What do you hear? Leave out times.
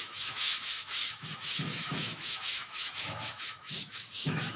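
Chalkboard duster rubbing across a chalkboard, erasing it in rapid back-and-forth strokes.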